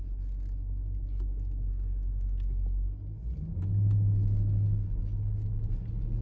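Dodge Durango SRT's 6.4-litre HEMI V8 and road rumble heard from inside the cabin while driving: a steady low drone that dips briefly about two and a half seconds in, then comes back louder and deeper from about three and a half seconds in.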